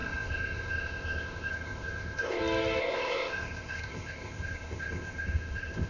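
Distant freight locomotive air horn sounding one chord blast of about a second, about two seconds in, over a steady low rumble and a steady high-pitched ringing tone.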